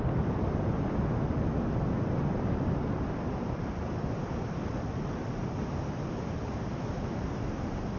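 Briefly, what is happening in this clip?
Steady rush of water from the Ras el Ma spring pouring into the Fouara river.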